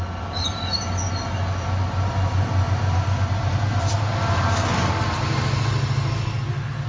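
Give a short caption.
SunRail bi-level push-pull commuter train rolling past at close range.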